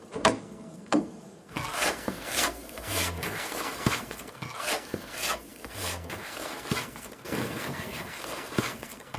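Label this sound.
file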